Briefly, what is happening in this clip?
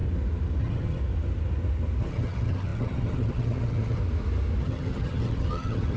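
Steady low rumble of race car engines running at a dirt track, unchanging throughout.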